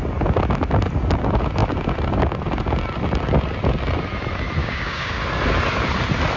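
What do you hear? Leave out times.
Wind buffeting the microphone.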